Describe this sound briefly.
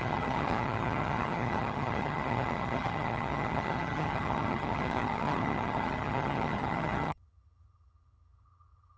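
A train running along the track, heard from the front of the train.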